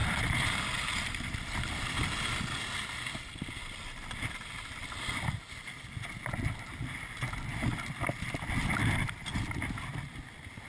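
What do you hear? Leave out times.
Skis sliding and scraping over packed snow during a downhill run, with wind rushing over the camera's microphone in uneven swells.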